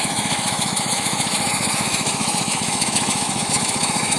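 Small engine of a motorized rice thresher running steadily, with a rapid, even chugging.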